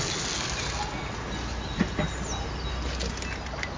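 Cream sauce sizzling in a cast-iron pan on a gas grill, the hiss dying away about a second in. It leaves a quiet background with a soft click near the middle and a few faint bird chirps.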